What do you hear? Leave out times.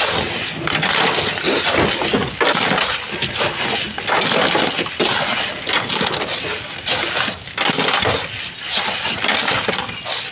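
Sand and rock crunching and clattering during manual sand mining.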